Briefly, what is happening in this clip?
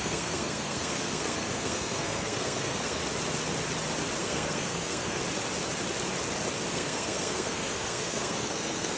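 Heavy rainstorm.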